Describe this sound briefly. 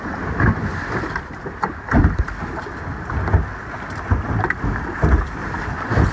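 Wind buffeting the microphone aboard a Lightning-class sailboat under way, with water rushing along the hull.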